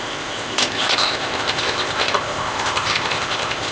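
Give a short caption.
TYM T654 tractor's diesel engine running while it drives a three-point post hole digger's auger into the ground.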